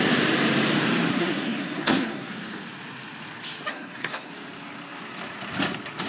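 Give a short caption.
Automated side-loader garbage truck emptying a trash cart, with a series of sharp knocks and bangs as the arm works the cart.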